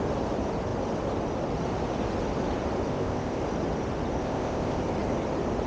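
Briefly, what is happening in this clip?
Steady rushing noise of coastal wind on the microphone, even and unbroken, with no distinct events.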